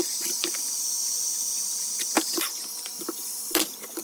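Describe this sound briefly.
Pneumatic brad nailer firing sharp shots, several in quick succession, as brads are driven into the glued finger joints of a plywood box, with wooden panels knocking and scraping as they are handled in between. A faint steady high hiss runs underneath.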